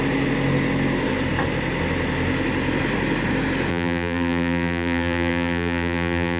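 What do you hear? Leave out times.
Diesel engine of a Case backhoe loader running steadily as it works its hydraulic arm, scooping soil and tipping it into a tractor trolley, its note shifting slightly with the load.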